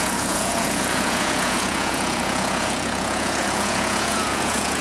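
Junior late model stock cars running laps at speed, with the steady, loud sound of several race engines at once and faint rises and falls in pitch as cars pass.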